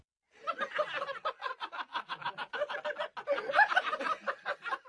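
A person laughing hard in a long, rapid run of short laughs, beginning about half a second in.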